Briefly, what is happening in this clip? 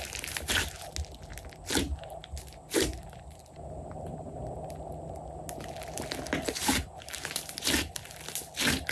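Hands squeezing, folding and stretching a large mass of soft clay-mixed slime: sticky crackling with many sharp pops and clicks.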